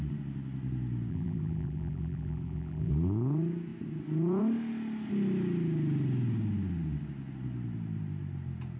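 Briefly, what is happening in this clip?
Nissan 370Z's 3.7 L V6 through a Fast Intentions TDX cat-back exhaust with 12-inch resonators.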